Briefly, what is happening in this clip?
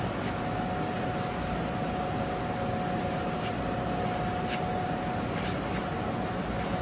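Short, soft swishes of trading cards sliding against each other as a stack of Magic.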